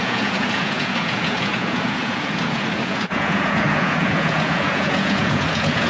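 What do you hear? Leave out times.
Model electric locomotive and its train running along model railway track.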